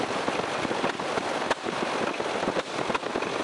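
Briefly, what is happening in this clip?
1926 Ford Model T Speedster's stock four-cylinder engine pulling on the road, its exhaust a rapid, steady crackle of pops.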